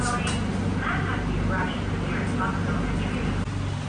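A steady low mechanical hum, with indistinct voices over it.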